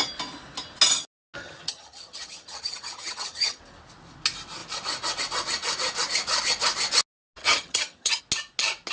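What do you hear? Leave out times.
A hand file and hacksaw work a metal angle bar clamped in a bench vice: spells of rasping back-and-forth strokes.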